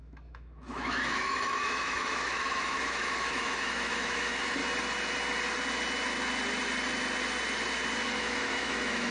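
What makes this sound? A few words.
food processor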